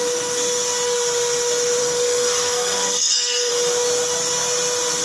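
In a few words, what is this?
machine hum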